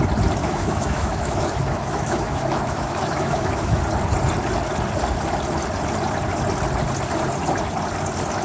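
Water running and trickling along the hull of a small flat-bottomed boat under way on a river, a steady noise.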